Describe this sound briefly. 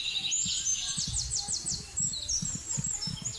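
Several small songbirds singing together, with rapid high trills and chirps, over soft low thuds.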